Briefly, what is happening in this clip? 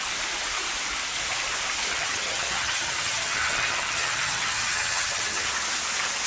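Steady splashing hiss of running water from a stone fountain.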